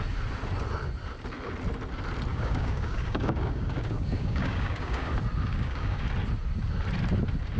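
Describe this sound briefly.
Wind rushing and buffeting over the microphone of a downhill mountain bike descending a dirt trail at speed. Tyre noise and scattered knocks and rattles come from the bike over the bumps.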